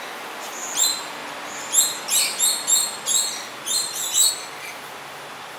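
Coconut lorikeet calling: one short, high-pitched screech about a second in, then a quick run of about eight short screeches over the next two and a half seconds.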